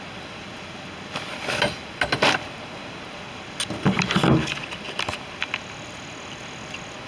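A handheld club knocking on wood: one sharp crack about one and a half seconds in, a few quick knocks right after, then a clattering cluster of knocks about three and a half seconds in.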